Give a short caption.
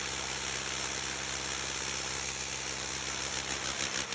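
Hindustan 60 tractor's diesel engine running steadily.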